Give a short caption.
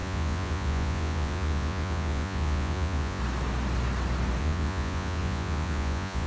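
Steady low drone of a WWI SPAD biplane's engine in flight, with an even hiss of rain over it, unchanging throughout.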